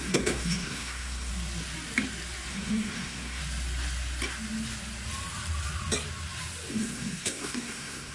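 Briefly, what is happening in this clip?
Sliced bitter melon and tomato sizzling in hot oil in a metal pan, stir-fried with a metal spatula that clinks and scrapes against the pan now and then.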